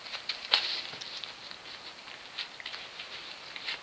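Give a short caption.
A cat pawing and biting at a ring of sausage on a carpet.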